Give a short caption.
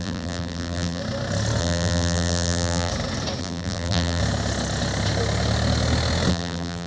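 Diesel engines of a JCB 3DX backhoe loader and a Mahindra tractor running steadily.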